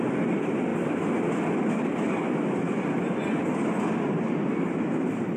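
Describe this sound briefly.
Vintage R1–R9 "Arnine" subway train running along a station platform.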